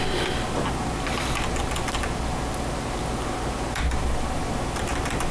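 Computer keyboard typing: a few scattered, faint keystrokes, with one sharper key click about four seconds in and a short run of keystrokes near the end.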